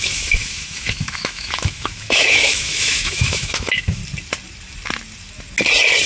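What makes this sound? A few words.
wok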